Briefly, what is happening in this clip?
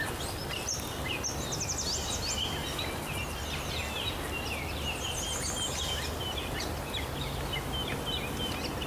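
Wild songbirds calling: many short chirps and quick trills, scattered through the whole stretch, over a low steady rumble.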